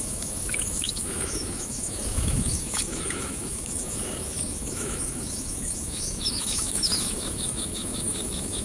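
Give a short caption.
Insects buzzing steadily at a high pitch.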